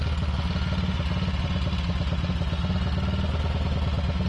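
Classic single-cylinder motorcycle engine running at low revs with a steady, rapid beat as the bike pulls slowly away.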